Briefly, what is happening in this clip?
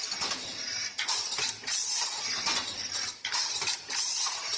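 Crimped wire mesh weaving machine running.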